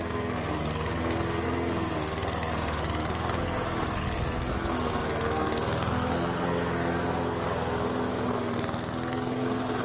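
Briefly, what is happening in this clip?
Honda HR173 petrol rotary lawnmower running at a steady speed while cutting thick, overgrown spring grass.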